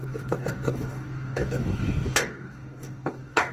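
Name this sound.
pry bar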